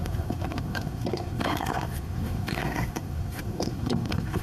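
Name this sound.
hammer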